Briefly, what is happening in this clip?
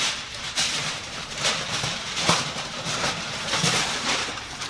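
Aluminium foil crinkling and crumpling as it is wrapped and pressed tightly around a leg of lamb, a continuous run of crackly rustles.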